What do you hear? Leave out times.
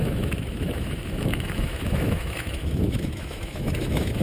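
Steady wind noise buffeting the camera microphone of a mountain bike rolling down a dirt and gravel road, mixed with tyre rumble over the surface.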